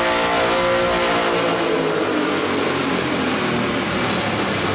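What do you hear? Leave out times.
Modified twin-cylinder garden tractor engine at full throttle, pulling a weight-transfer sled.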